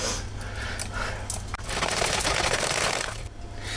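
Wire balloon whisk scraping and beating thick brownie batter in a plastic bowl. After a sudden break about two seconds in, it gives way to a dense crackling rustle of plastic packaging being handled.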